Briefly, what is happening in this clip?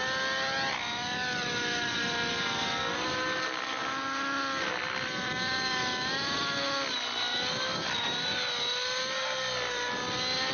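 Nitro-powered Rave ENV 90 RC helicopter in flight, its glow engine and rotor running at high speed. The engine's pitch rises and falls again and again as the helicopter is thrown through aerobatic manoeuvres.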